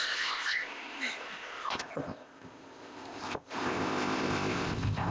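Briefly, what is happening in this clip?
DeWalt sliding compound miter saw whining through a cut in a wooden baluster board.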